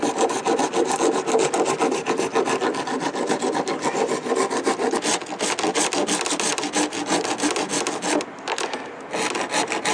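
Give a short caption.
Flat metal hand file scraping rapidly back and forth over the cured epoxy surface of a boat hull, filing off hardened epoxy drips. The strokes run in long bursts broken by several short pauses.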